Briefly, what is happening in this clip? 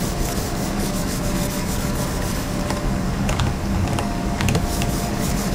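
Pen stylus scratching on a drawing tablet, with scattered keyboard clicks and a steady low hum underneath.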